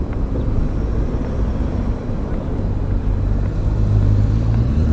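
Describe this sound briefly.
Road traffic on a city street: a steady low rumble of vehicles.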